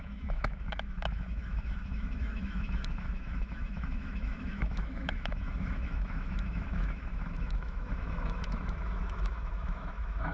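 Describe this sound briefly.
Mountain bike riding fast down a dirt trail, heard from a mount on the bike: a steady rumble of wind on the microphone and tyres rolling over dirt, with many sharp rattles and knocks from the bike over bumps.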